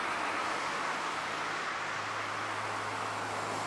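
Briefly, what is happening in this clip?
Road traffic passing.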